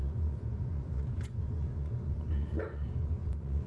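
Steady low hum throughout, with light clicks and rustles of fingers working fluorescent vinyl wrap and knifeless cutting tape on a helmet shell. A short louder sound comes about three seconds in.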